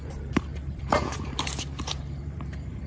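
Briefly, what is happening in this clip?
Tennis racket striking the ball on forehand groundstrokes.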